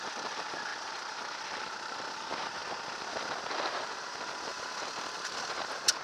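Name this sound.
go-kart engine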